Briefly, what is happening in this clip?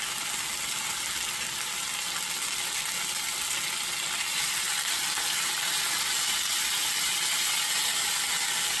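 Steaks searing in oil in an enameled cast-iron skillet: a steady sizzle, with a few short clicks now and then.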